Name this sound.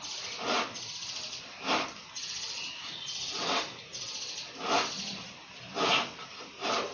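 fish scaling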